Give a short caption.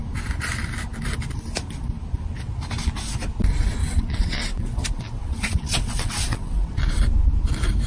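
Craft knife tip scraping along a paper sticker sheet as stickers are lifted off and peeled, in a run of short scratchy strokes and light taps, with paper rustling and a steady low rumble underneath.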